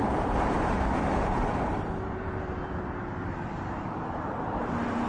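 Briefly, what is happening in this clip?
Audi S5 Sportback driving past on the road, a mix of tyre and engine noise.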